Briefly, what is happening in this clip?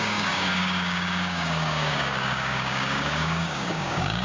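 Modified off-road 4x4's engine running hard under load as it crawls through sand.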